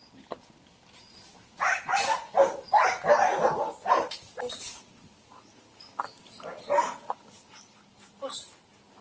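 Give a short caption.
Belgian Malinois puppy barking and yipping in short repeated bursts.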